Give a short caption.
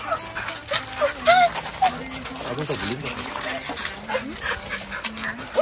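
Dogs giving short, high whimpers and squeaks as they mill around and greet each other, with paws crunching on gravel.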